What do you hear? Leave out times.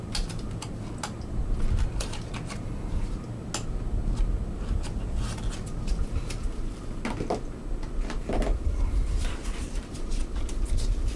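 Trading cards and plastic card holders being handled on a desk: irregular light clicks and taps over a steady low hum.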